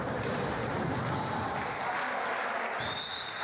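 Sounds of a basketball game in a gym: a ball bouncing on the wooden court, sneakers squeaking in short high chirps, and voices from players and the sidelines echoing in the hall.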